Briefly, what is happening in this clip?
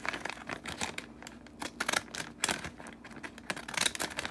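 Decorative-edge craft scissors cutting along the edge of a striped treat bag.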